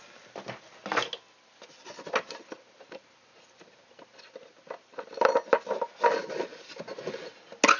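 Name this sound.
power drill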